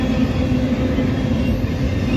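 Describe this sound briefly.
Double-stack container train rolling past: steady rumble of wheels on rail with a sustained steady tone and occasional clanks.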